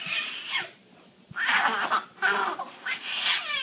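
Young baby letting out several short, high-pitched squeals, with a short pause about a second in.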